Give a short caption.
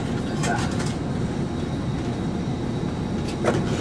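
Diesel route bus heard from inside the cabin: the engine runs steadily with clicks and rattles from the interior.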